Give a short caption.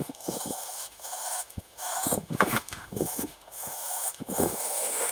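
A steel concrete edger scraping and rubbing along the edge of freshly poured wet concrete in short, irregular strokes.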